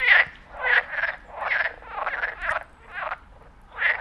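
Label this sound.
frog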